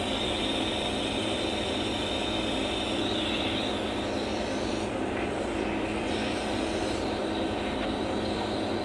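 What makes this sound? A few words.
machine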